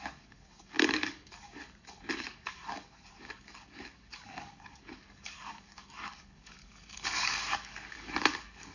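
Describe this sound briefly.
Packed crushed ice being bitten and chewed.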